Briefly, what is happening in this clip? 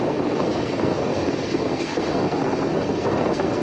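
Durg–Nautanwa Express passenger train running at speed, heard from an open coach doorway: a steady rumble of wheels on the rails with air rushing past.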